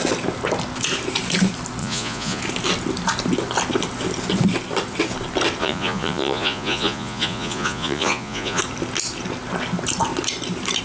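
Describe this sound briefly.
A man biting and chewing a slice of pizza close to the microphone: a dense, continuous run of small mouth clicks and crust sounds. A faint low hum sits underneath.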